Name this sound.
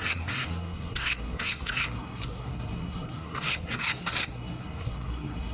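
lovebird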